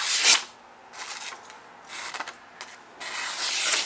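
Sharp steel Bowie knife blade slicing through a held sheet of paper in four strokes, each a brief papery hiss, the first and last loudest. It is a paper test of the edge, which cuts cleanly.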